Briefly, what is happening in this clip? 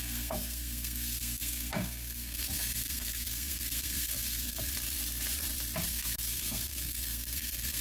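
Egg fried rice with shrimp sizzling in a nonstick frying pan while a wooden spatula stirs and scrapes it. The spatula knocks sharply against the pan now and then.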